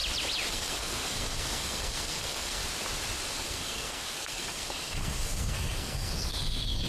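Summer countryside ambience: a steady hiss, with a rapid high trill of evenly spaced clicks at the start and again near the end. Wind rumbles on the microphone from about five seconds in.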